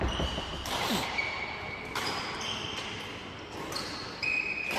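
Badminton rackets hitting the shuttlecock, several sharp hits a second or two apart, with sports shoes squeaking briefly on the hall floor between them.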